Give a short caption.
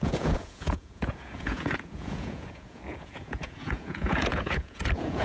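Irregular handling noise: clicks, knocks and rustling as plastic video cases are shifted about and the camera is handled.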